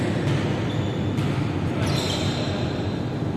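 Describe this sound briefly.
A volleyball bouncing and being struck, several sharp knocks ringing in a large hall, over a steady background din.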